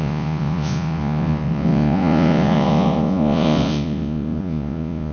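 Car engine pulling away under acceleration, its note rising for about two seconds and then dropping about three and a half seconds in as it shifts up, over steady road and wind noise. Heard from inside the cabin with the driver's window open.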